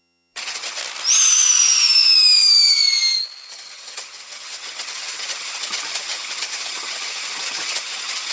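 Consumer firework fountain lighting about half a second in with a hiss, then a loud whistle falling in pitch for about two seconds, which cuts off sharply. After that the fountain keeps spraying sparks with a steady hiss and scattered small crackles.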